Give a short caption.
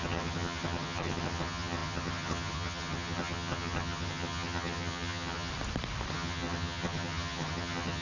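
Heavy rain falling steadily on an umbrella held overhead, a dense, even hiss made of countless small drop hits.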